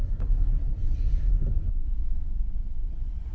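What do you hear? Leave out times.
Low, steady road and engine rumble of a car in traffic, as heard from inside a moving vehicle.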